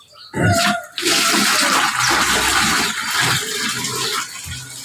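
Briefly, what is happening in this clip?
Water pouring and splashing from a plastic bucket into a plastic watering can.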